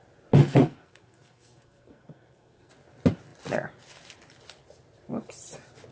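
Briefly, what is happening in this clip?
Handling noises as a cut wooden dowel is worked down into a tissue-paper centerpiece.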